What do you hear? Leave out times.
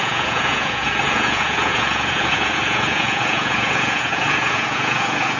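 Concrete mixer truck's diesel engine running steadily while it discharges concrete down its chute and moves slowly forward.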